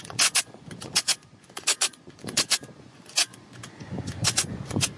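Sharp metal clicks and clinks, many in close pairs, from a steel socket and extension being fitted to and worked on the cap screws of a manual locking hub.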